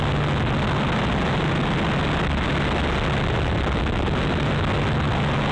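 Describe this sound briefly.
Gasoline engine of a large radio-controlled aerobatic plane running in flight, heard from an onboard camera with heavy wind rush over the microphone.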